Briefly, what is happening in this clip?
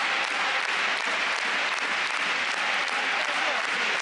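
Large football crowd in a stadium cheering and clapping: a loud, steady roar of many voices with regular claps running through it.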